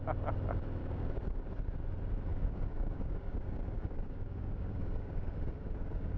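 Harley-Davidson Heritage Classic 114's Milwaukee-Eight 114 V-twin engine running as the motorcycle rides along, heard through heavy wind rush on the camera microphone.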